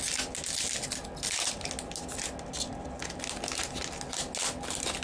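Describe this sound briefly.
Plastic wrapper of a hockey trading card pack crinkling and crackling as gloved hands tear it open. The crackles come irregularly.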